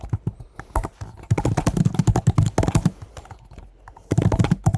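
Typing on a computer keyboard: fast runs of key clicks, a pause of about a second just past the middle, then typing again.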